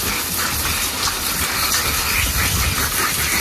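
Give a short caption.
Garden hose spray nozzle spraying water onto gutted trout on a wooden board: a steady hiss and splatter of water.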